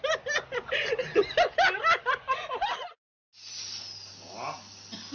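A woman laughing hard: a rapid run of high-pitched "ha-ha" bursts, about five or six a second, that cuts off suddenly about two and a half seconds in. After a brief silence comes a steady low hum with faint voices.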